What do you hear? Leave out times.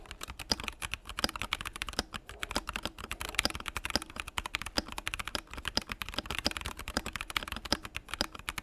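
Fast, continuous typing on a stock Tecware Veil 80 mechanical keyboard with Keychron yellow linear switches in a top-mounted metal plate, plate foam and case foam, and dye-sub PBT keycaps.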